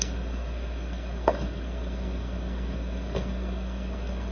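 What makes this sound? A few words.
slime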